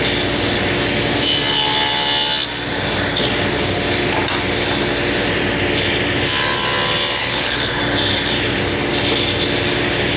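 Table saw running with a dado blade stack, cutting tenon cheeks in a board end over several passes, the motor's steady hum under the cutting noise.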